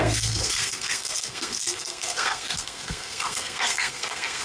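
A low thump right at the start, then scattered rustling and light handling noise as a cloth drawstring pouch is handled and worked open by hand.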